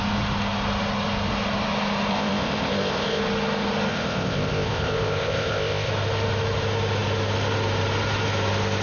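Versatile 936 four-wheel-drive tractor's Cummins 14-litre six-cylinder diesel running steadily under load while pulling a seven-bottom moldboard plow, with a higher steady tone joining about three seconds in and a slight rise in loudness as it comes close.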